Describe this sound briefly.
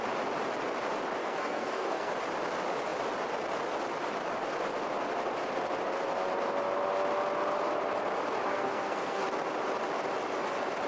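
Steady wind and road roar on a camera mounted on the roof of a moving 1990 Mazda Miata.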